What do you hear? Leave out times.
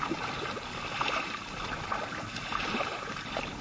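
Kayak paddle strokes dipping and splashing, with water washing along the hull: a steady wash of water noise broken by many small irregular splashes.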